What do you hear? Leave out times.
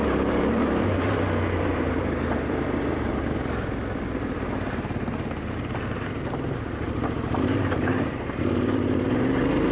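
Motorcycle engine running under load while riding off-road, its revs rising and falling with the throttle.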